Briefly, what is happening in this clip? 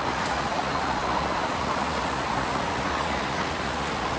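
Steady city street traffic noise: cars driving past.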